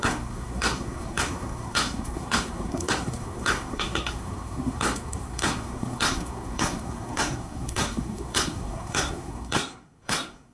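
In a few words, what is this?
hammer on anvil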